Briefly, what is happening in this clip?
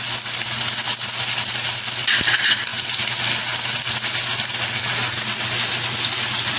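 Chopped onions and tomatoes sizzling steadily in hot oil in a stainless steel pan, stirred with a wooden spatula, with a few brief sharper scrapes along the way.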